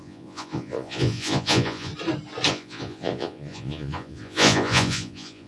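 Maremma Sheepdog puppies scuffling at play: irregular knocks, bumps and scrabbling against the wooden sides of their pen and on the tiled floor, loudest about four and a half seconds in.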